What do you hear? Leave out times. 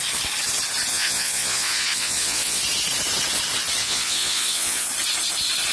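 Compressed-air blow gun hissing as it blasts dirt off a motorcycle engine and frame.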